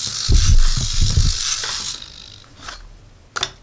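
Otto DIY robot's servos whirring as it moves, with a quick run of thumps from its 3D-printed plastic feet on the desk about half a second to one and a half seconds in. The whirring cuts off about two seconds in, and two short clicks follow.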